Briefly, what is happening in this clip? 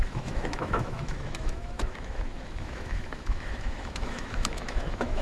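Mountain bike riding over a dusty dirt track: tyres crunching on loose gravel with many scattered clicks and rattles from the bike, over a steady rumble of wind on the microphone.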